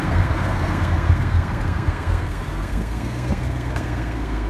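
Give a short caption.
Car driving along a road, heard from inside it: a steady low rumble of tyres and engine.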